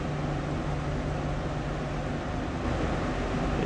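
Steady drone of diesel engines running, with a constant rushing hiss over it.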